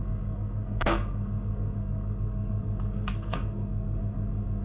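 Spring-powered plastic airsoft pistol firing a 6 mm BB, one sharp snap about a second in, followed a couple of seconds later by two light clicks as the gun is cocked again.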